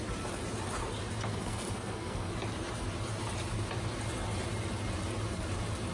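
A silicone spatula stirring penne in a stainless-steel pan, giving a few faint taps and scrapes over a steady low hum.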